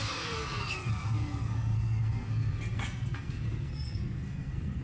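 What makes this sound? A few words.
motor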